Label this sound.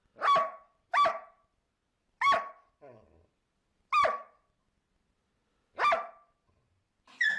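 dog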